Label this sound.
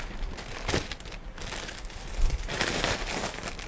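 clothing rustle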